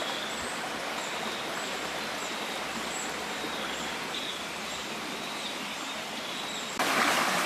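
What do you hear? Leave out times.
Shallow rocky stream running steadily, water rushing over and between stones.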